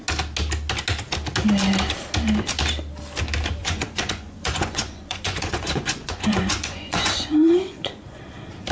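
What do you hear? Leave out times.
Pencil writing on paper: quick scratching and tapping strokes.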